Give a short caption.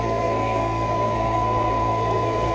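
Electric cart with an air blower running steadily, a constant high whine over a low hum and rushing air, blowing over tomato plants to shake the flowers for pollination.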